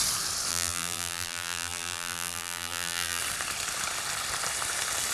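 Thin beef steaks going into hot oil in a frying pan: a sudden loud sizzle as the meat hits the oil, then steady frying with fine crackles.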